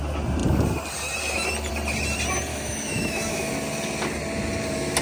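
Farm loader's engine running steadily while it pushes straw bales into a walking-floor trailer, with a louder surge of noise about a second in and faint high squeaks.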